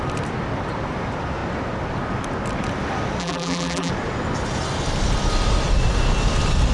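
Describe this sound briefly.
Road traffic noise.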